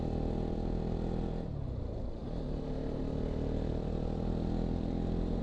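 Motorcycle engine running under way, heard from the rider's seat; its pitch drops briefly about one and a half seconds in, then holds steady again.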